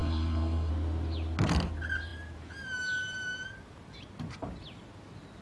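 Low, tense score fading out, then a single wooden thud about one and a half seconds in, followed by an old wooden door's hinge squeaking, a short squeak and then a longer steady one, with a few faint clicks after.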